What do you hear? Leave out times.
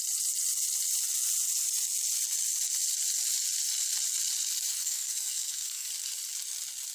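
Butter sizzling in a hot nonstick frying pan.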